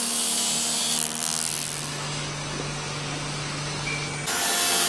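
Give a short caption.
A bench polishing wheel's motor runs with a steady hum.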